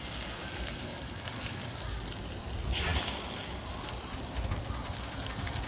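Chicken leg quarters sizzling on a wire grill over glowing charcoal in a coal pot, with small crackles from the coals and a brief louder hiss about two and a half seconds in.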